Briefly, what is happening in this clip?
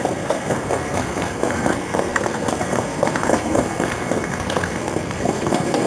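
Taiwan High Speed Rail train moving through the station.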